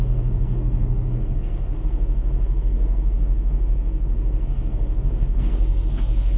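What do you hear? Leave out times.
Semi-truck's diesel engine running steadily, heard from inside the cab.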